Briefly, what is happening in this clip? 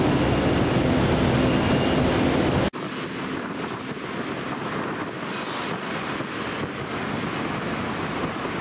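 Elevated rail station platform ambience: a steady noisy hum with a few low steady tones.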